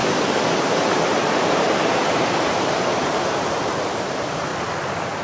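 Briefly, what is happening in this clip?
Sea surf.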